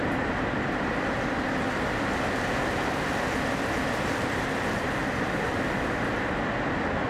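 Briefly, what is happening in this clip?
Steady car-factory machinery noise: a dense, continuous rumble and hiss with faint steady hum tones.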